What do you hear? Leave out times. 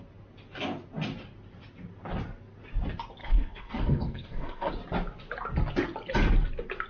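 Irregular knocks, taps and clatters of household objects being handled while someone fetches a jar of salad dressing, with cupboards or jars moved about.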